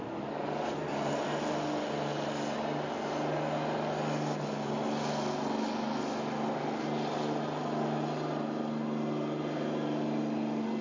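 Ram heavy-duty pickup's diesel engine pulling a weight-transfer sled under full load, a loud, steady drone held at one pitch from about half a second in.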